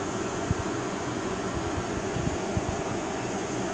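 Steady whirring air noise with a low hum, like a ventilation fan running inside a small grow tent. There are a few faint low bumps, likely handling of the handheld camera.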